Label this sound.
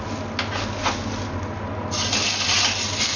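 frying bacon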